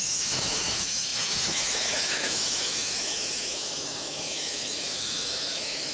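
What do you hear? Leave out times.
Compressed air hissing from an air line fed straight to the power divider diaphragm on a Volvo G88 truck, a leak the mechanic expected, with the diesel engine idling underneath.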